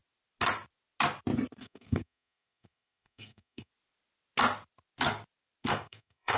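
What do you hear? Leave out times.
Fingertips poking a flattened disc of lipstick-tinted clear slime, each poke a sharp pop of trapped air.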